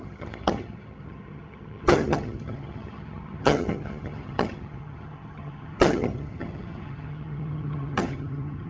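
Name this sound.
fireworks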